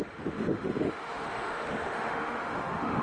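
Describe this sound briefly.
Container wagons of a freight train rolling past on steel rails: a steady rumble and hiss, broken by two clusters of sharp knocks as wheelsets run over the track.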